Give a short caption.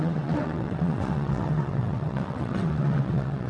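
Postojna Cave tourist train running on its rails: a steady, loud rumble of the cars with scattered light clicks and rattles.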